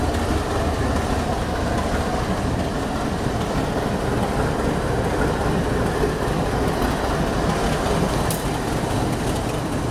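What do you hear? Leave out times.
GE ES43BBI diesel-electric locomotive rolling slowly past with its engine running in a steady drone, mixed with wheel and rail noise.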